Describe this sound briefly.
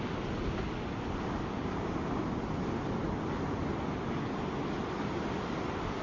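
Ocean surf breaking on a sandy beach and washing up the shore, a steady, even rushing noise.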